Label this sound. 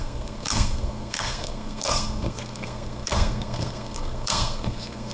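slime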